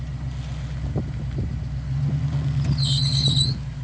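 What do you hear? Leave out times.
Lifted 4x4 SUV's engine running at low revs while the truck crawls over rocks.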